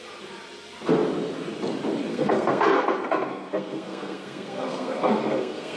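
A miniature-golf ball rolling and knocking along the course's lanes, starting suddenly about half a second in, with people talking nearby.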